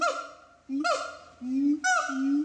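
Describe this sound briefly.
Siamang calls.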